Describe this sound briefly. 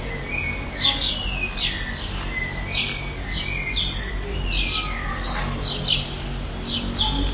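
Small birds chirping over and over in short, quick notes.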